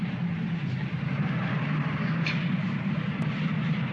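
A Mini car's small four-cylinder engine running steadily as the car pulls up, with a low hum under an even hiss.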